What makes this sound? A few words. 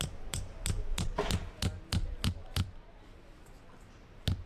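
knocking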